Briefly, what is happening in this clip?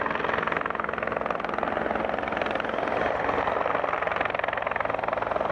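Bell 412 twin-turbine helicopter in flight: a loud, steady din of rotor chop and turbine noise.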